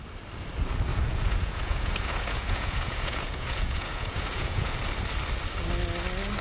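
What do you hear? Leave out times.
Wind buffeting the microphone of a camera carried by a skier going downhill, a steady rumble over the hiss of skis sliding on groomed snow.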